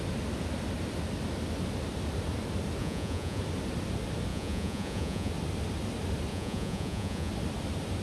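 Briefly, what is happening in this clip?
Waterfall pouring into a rock plunge pool: a steady, unbroken rushing of water, heaviest in the low end.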